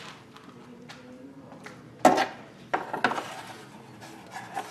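Knocks, clinks and rubbing of hands handling a new thermostat housing and its bolts in a car's engine bay. The loudest knock comes a couple of seconds in, a cluster follows around three seconds, and two lighter clicks come near the end.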